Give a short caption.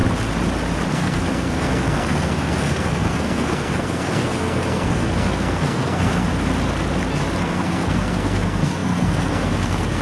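Motorboat under way at a steady speed: the engine's drone under water rushing past the hull, with wind buffeting the microphone.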